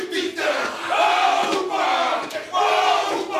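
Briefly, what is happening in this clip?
A group of men performing a haka, shouting the chant together in loud phrases with short breaks, and sharp hand slaps among the voices.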